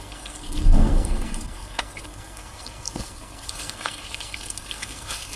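Eggplant slices frying in hot oil in a pan, a steady crackling sizzle, with a few sharp clicks of a fork against the pan as the slices are turned. A low thump about half a second in is the loudest sound.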